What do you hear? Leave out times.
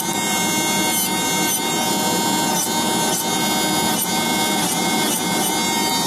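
Electric nail file spinning a rounded-top milling bit, grinding gel off fingernails. A steady motor whine that wavers and dips in pitch as the bit is pressed against the nail.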